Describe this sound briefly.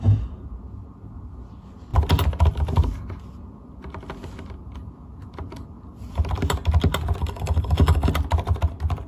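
Typing on a mechanical keyboard: runs of key clicks in bursts with short pauses.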